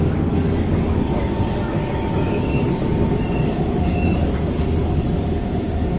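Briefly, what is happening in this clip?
SMRT C151 metro train running at speed, heard from inside the passenger car: a steady rumble of wheels on rails.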